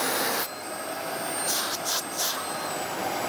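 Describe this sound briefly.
Parkside PPWD 30 A1 workshop wet/dry vacuum, with a Festool cyclone pre-separator on top, running at full suction as it picks up wood shavings.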